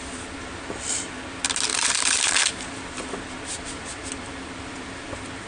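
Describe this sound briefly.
A deck of tarot cards riffle-shuffled by hand.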